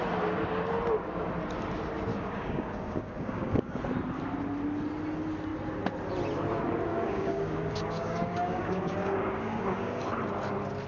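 Ferrari sports cars' engines running at speed on a race track, several engine notes rising and falling in pitch as the cars accelerate and lift.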